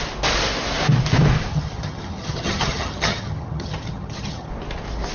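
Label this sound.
plastic bag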